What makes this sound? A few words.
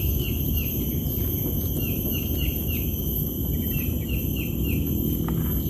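bird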